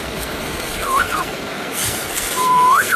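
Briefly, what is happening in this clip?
Three short whistled calls, each a single clear note swooping up and down in pitch.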